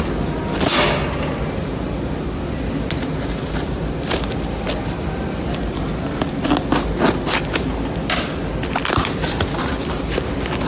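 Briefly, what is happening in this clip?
Packing tape being ripped off a cardboard case and the box handled, with scattered clicks and knocks.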